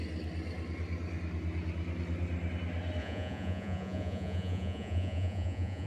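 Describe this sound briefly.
A motor engine running steadily.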